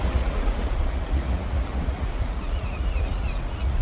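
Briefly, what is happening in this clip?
Wind buffeting the microphone: a steady, gusting rush strongest in the low end.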